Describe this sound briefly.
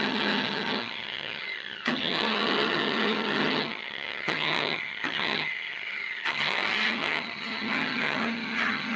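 Yojimbo 1400 W electric pressure washer's motor and pump running with a steady hum and hiss, cutting out and starting again several times, each start rising briefly in pitch. The machine stops and restarts as the spray-gun trigger is released and squeezed.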